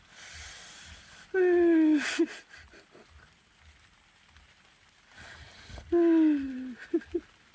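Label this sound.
man crying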